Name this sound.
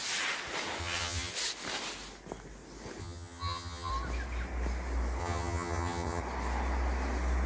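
wind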